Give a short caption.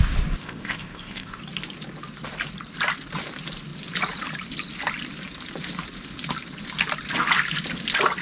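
Water from a garden hose trickling steadily into a plastic basin.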